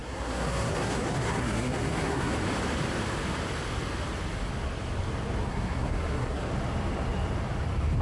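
Ocean surf fades in: a steady rushing wash with a deep low rumble. A louder whoosh comes just before the end.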